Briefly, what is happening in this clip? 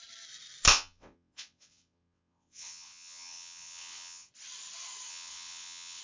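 Lego Technic electric motors and plastic gearing whirring in a series of short high-pitched bursts as the tank's tracks and turret are run, each stopping abruptly.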